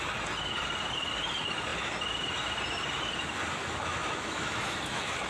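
Tata Safari Storme SUV rolling slowly toward the camera on a gravel track: a steady rumble of tyres on loose gravel with its diesel engine running low. A high chirping trill sounds over it from about a half to three and a half seconds in.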